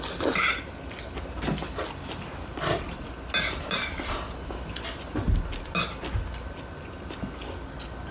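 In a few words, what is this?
cutlery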